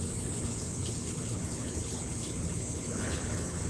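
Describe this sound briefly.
Steady rain falling, a continuous hiss of water.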